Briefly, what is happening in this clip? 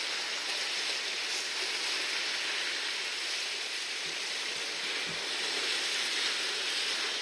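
Sea washing against a rocky shore.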